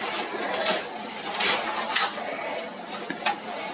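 Scattered short ticks and chirps from a flock of Eurasian siskins feeding at the edge of a drinking trough, with one sharp, much louder click about two seconds in.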